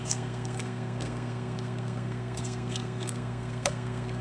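Slime being squished and worked in the hands, giving faint, scattered sticky clicks and pops over a steady low hum.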